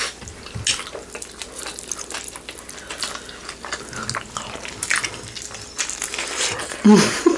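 Close-miked eating sounds: soft chewing and small wet mouth clicks as fish tacos are eaten. Near the end come a few short hummed 'mm' sounds, the last one low and loud.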